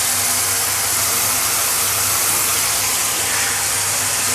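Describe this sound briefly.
Handheld shower head with a round brush attachment spraying water onto a tiled floor: a steady hiss of spray, with a steady low hum underneath.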